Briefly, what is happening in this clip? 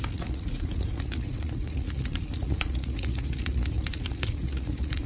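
Outdoor background noise.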